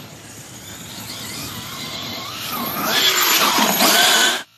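Electric Losi 5T RC truck with a Hobbywing Max5 brushless system driving close on gravel: motor whine rising and falling in pitch over tyre noise. It grows louder to a peak about four seconds in, then cuts off suddenly.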